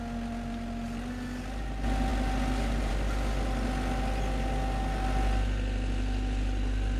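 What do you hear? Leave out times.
Diesel engines of road-paving machinery running steadily.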